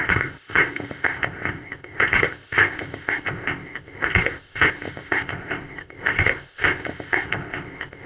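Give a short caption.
Canon EOS Rebel DSLR's mirror and shutter mechanism, recorded and slowed to a tenth of its speed with the audible sound turned down, so that its ultrasonic noise can be heard.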